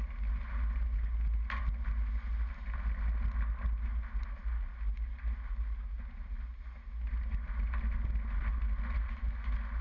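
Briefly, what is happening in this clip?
Off-road 4x4 driving down a rough dirt forest track: a steady, heavy low rumble from the vehicle, with scattered knocks and rattles as it goes over bumps.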